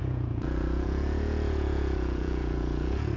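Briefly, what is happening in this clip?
Dirt bike engine running while riding.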